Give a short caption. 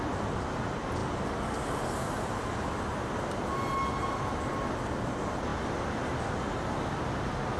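Steady city street traffic noise, an even low rumble of passing vehicles.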